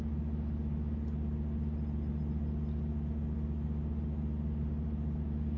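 Steady low hum of an idling car engine heard from inside the cabin, unchanging throughout.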